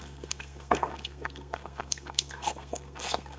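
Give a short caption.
Close-miked chewing of braised goat leg.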